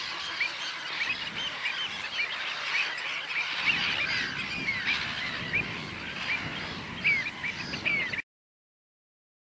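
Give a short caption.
A colony of seabirds calling together: a dense, continuous stream of short, repeated calls.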